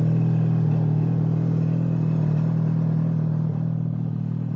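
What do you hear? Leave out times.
Snowmobile engine running at a steady speed.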